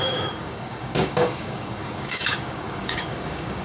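A metal spoon clinking against a ceramic bowl while coconut milk and palm sugar syrup are mixed: a few sharp separate clinks.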